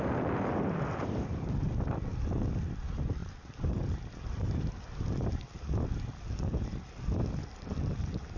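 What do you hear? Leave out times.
Wind noise on the microphone of a bicycle-mounted camera while riding at speed on a wet road.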